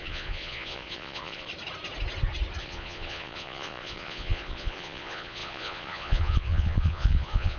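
Many birds chirping and chattering together in a dense, busy chorus. A loud low rumble joins in about six seconds in.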